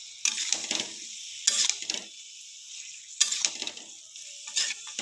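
Metal spatula stirring and scraping potatoes and onions in a metal kadai, about five strokes a second or so apart, over a steady sizzle from the frying masala.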